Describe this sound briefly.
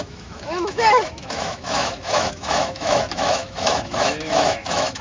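Two-man crosscut saw cutting through a log.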